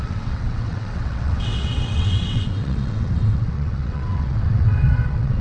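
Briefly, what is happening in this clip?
City street traffic of cars and motorbikes: a steady rumble of engines and tyres with vehicle horns tooting.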